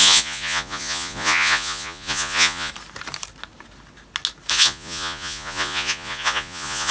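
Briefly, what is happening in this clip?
A sheet of origami paper being folded and creased by hand: irregular crinkling and crackling with sharp snaps as the creases are pressed.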